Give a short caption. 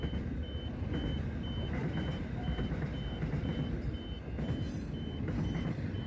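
Freight train's container wagons passing close by at speed: a loud, steady rumble and rattle of wheels on the rails, broken by a few sharp clanks, with a steady high-pitched whine over it.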